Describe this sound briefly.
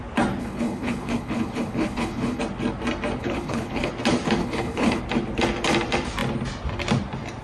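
Screws being driven into a cassette deck's case and wooden side cheeks with a screwdriver.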